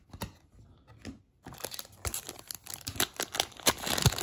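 A pack of 1998 Collector's Choice baseball cards being opened by hand: a few light handling clicks, then dense crinkling and tearing of the wrapper from a little under two seconds in.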